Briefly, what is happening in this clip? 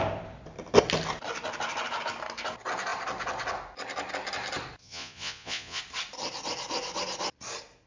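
Wire brush scrubbing the rusty steel blade of an old drawknife, with rapid back-and-forth scraping strokes to strip the rust. After a short break come a few knocks and handling noises.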